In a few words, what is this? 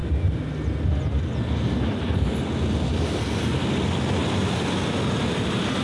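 SUV engine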